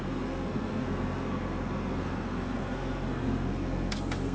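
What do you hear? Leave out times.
Class 175 diesel multiple unit's underfloor diesel engine running steadily, heard from inside the door vestibule.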